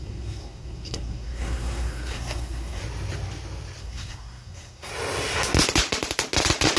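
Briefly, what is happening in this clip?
Small ground firework lit on paving: a hiss as it starts to burn.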